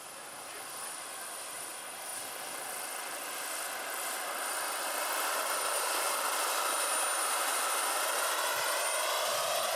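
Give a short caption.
Turbine-powered 1:6 scale K-MAX model helicopter (Phal Power GP70 turbine, twin rotors) approaching.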